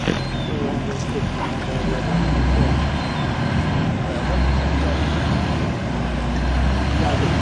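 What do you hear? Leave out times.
Diesel engine of a small tug pushing a floating car-ferry pontoon.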